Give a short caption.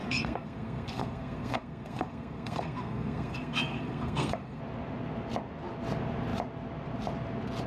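Kitchen work sounds.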